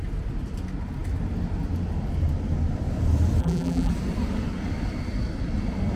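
Street traffic on a wet road: a steady low rumble, with tyre hiss on wet asphalt swelling in the second half as a car passes.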